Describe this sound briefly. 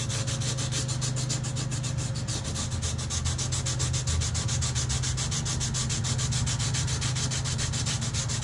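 Sandpaper rubbing steadily along the steel blade of a KA-BAR knife as it is hand-sanded in dense, continuous strokes. A steady low hum runs underneath.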